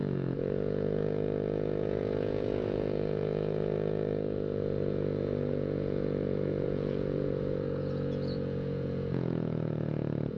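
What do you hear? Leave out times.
Honda Beat scooter's engine through an aftermarket WRC 'mber' racing exhaust, a deep loud note while riding under way. The pitch drops as the throttle is shut and climbs again several times.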